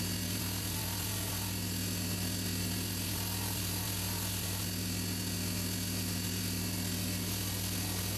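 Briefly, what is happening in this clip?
Bench belt grinder running steadily with a deep motor hum.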